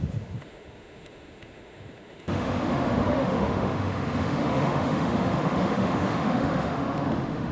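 Steady road traffic noise from cars on the road, cutting in abruptly about two and a half seconds in after a quiet opening.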